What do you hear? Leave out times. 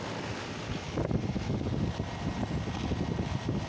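Steady low hum and hiss.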